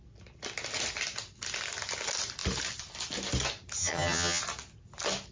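Plastic packaging bag crinkling and rustling as it is handled, with a few soft knocks in the middle.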